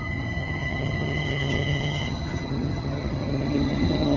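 Tacoma Link light-rail car running by, its steel wheels squealing on the rails in steady high tones over a low rumble. The lower squeals stop about halfway through, and a higher one goes on nearly to the end.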